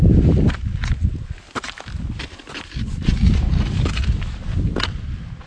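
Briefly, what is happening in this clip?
Footsteps crunching and scraping on icy, slick snow.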